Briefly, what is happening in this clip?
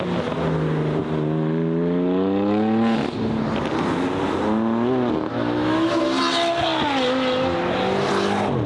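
Several BMW M cars accelerating hard, one after another. Their engine notes climb in pitch through the gears and drop back at each upshift, with a few sharp cracks in between.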